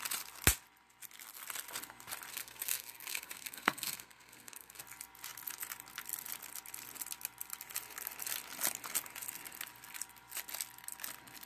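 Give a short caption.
Plastic shrink-wrap being picked at, torn and peeled off a DVD case by hand: irregular crinkling and crackling, with a couple of sharp clicks.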